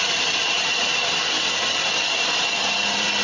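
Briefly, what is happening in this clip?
Large band saw running and ripping a thick timber plank lengthwise, a steady hiss of cutting with a constant high whine from the blade.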